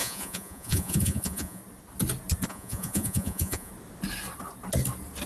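Computer keyboard typing: short runs of key clicks with pauses between them, and a few louder single key strikes, one near the start and one near the end.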